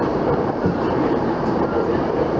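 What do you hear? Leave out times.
Saikyō Line commuter electric train heard from inside the car while running, a steady rolling noise with the clickety-clack of wheels over rail joints.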